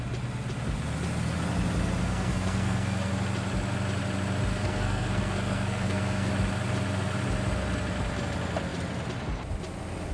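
Duramax turbodiesel engine in a Humvee running steadily as it pulls out at low speed, heard from inside the cab as a low drone with a faint high whine over it.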